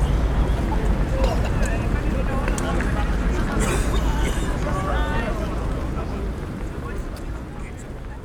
Hbf Bremen - square ambience
Bremen Hbf, main station, Sunday evening ambience on square
(Sony PCM D50, DPA4060)
Bremen, Germany, 14 September 2014